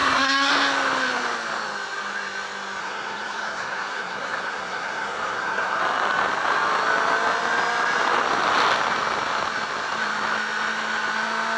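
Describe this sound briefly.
Yamaha R6 inline-four sport bike engine heard from on board at track speed, with wind rushing over the microphone.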